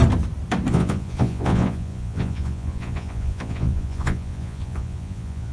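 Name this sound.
knocks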